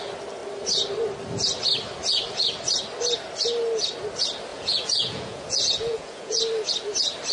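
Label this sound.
birds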